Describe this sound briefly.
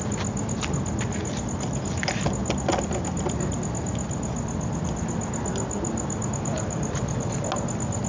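A high insect trill pulses rapidly and evenly without a break.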